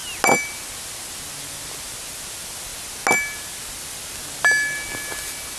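Ball-peen hammer striking a rivet head seated in a divot of a metal block used as an anvil, doming (pre-curling) the rivet head. Two sharp, ringing blows almost three seconds apart, then a lighter metal clink that rings on for about a second.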